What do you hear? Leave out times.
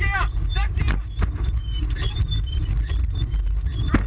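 Inside a car caught in a tornado, a steady low rumble of wind against the cabin, with sharp knocks of debris striking the body and the cracked windshield.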